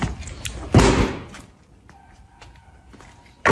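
A few faint knocks, then one loud thump about a second in.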